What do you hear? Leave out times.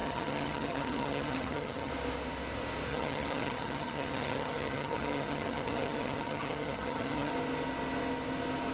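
Steady drone of an intermediate copper wire drawing machine with online annealer running, heard at its electrical control cabinet, with a constant hum of several pitches over a low rumble.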